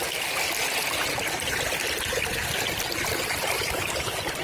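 Muddy rainwater runoff rushing and churning over rocks in an earth channel, a steady rush with many small splashes.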